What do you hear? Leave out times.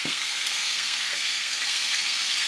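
Chicken thighs frying in a pan of hot butter, bacon fat and oil, a steady high sizzle.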